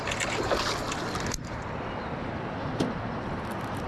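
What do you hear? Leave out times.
Steady wind and water noise around an open fishing boat.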